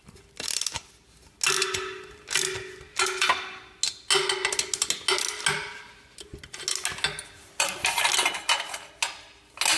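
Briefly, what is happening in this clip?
Repeated metallic clanks, clicks and knocks of hand tools and exhaust parts being worked on a motorcycle, some knocks leaving a short ringing tone.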